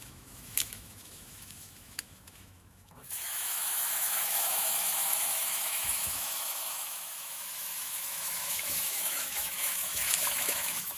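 Water from a tap gushing steadily into a bowl of freshly picked common blue violet leaves, starting abruptly about three seconds in. Near the end a hand swishes and rubs the leaves in the water to wash them. Before the water starts there are only faint outdoor sounds and two light clicks.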